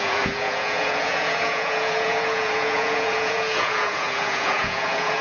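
Numatic Henry Wash carpet and upholstery cleaner's vacuum motor running steadily with a slightly wavering whine, sucking the sprayed water back out of a fabric sofa through the upholstery nozzle. A couple of brief knocks come as the nozzle is moved over the cushions.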